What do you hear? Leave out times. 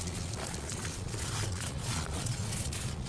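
Irregular scraping, crinkling and clicking handling noises from mold-making work, over a steady low hum.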